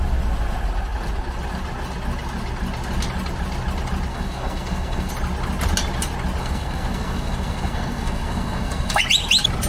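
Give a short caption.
The diesel engine of a 1978 ex-German-army MAN 4x4 truck runs loudly as the truck sets off and drives away.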